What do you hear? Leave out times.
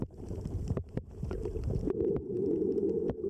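Muffled underwater sound picked up by a submerged camera: a steady low drone with scattered crackling clicks throughout.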